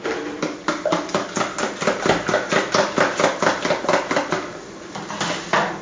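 A spoon beating raw eggs in a plastic bowl: a quick, steady clatter of about five strokes a second, then a couple of separate knocks near the end.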